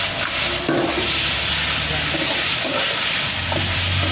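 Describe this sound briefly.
Chicken pieces frying in a large iron wok with a steady sizzle, stirred with a long steel ladle.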